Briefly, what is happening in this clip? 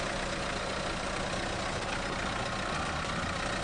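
Dacia Duster's engine running steadily at low revs as the SUV crawls slowly over tree roots on a forest trail.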